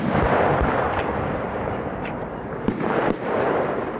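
Aerial firework shells bursting with sharp bangs: a quick cluster in the first second and two more about three seconds in, over a steady hiss between them.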